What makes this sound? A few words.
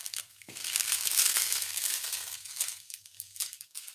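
plastic bag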